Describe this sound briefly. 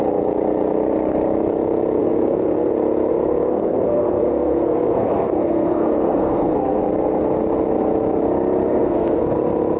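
Go-kart engine at racing speed, heard close up from the kart itself: a steady buzzing drone whose pitch climbs slowly on the straights.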